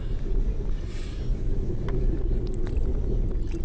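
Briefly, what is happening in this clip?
Wind buffeting the microphone: a loud, uneven low rumble with no steady pitch.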